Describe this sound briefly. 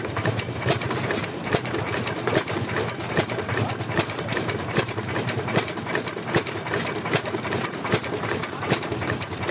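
Vintage stationary engine running with a steady, even beat of firing strokes, each stroke carrying a sharp high tick.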